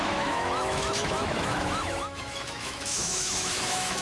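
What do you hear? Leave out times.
Several police sirens yelping together in quick rising-and-falling cycles over car engines during a chase.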